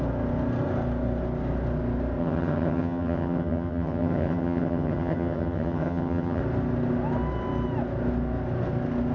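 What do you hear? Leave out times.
Tugboat's diesel engine running hard at a steady pitch, heard from on deck with the rush of the wake and wind.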